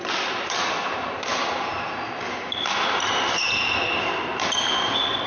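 Badminton rally: sharp racket strikes on the shuttlecock about every one to two seconds, with short high squeaks of court shoes on the wooden floor, echoing in a large sports hall.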